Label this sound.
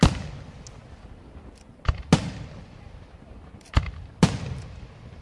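fireworks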